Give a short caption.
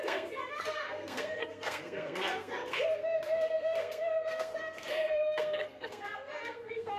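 A crowd clapping along in a steady rhythm while a voice holds two long sung notes, one after the other.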